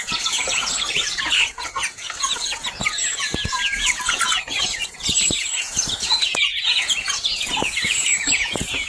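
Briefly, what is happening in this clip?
A flock of chickens feeding together, many birds clucking and chirping over one another, with scattered sharp ticks.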